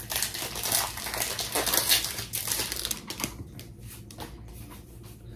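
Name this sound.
foil wrapper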